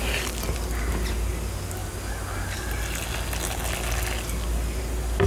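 Hot water poured onto flour in a metal bowl and stirred in with a utensil, with a few sharp clinks of the utensil against the bowl, the loudest two near the end, over a low steady hum.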